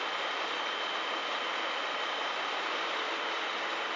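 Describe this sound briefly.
Truck-mounted knuckle-boom crane working: a steady, loud mechanical running noise of the truck's engine driving the crane hydraulics.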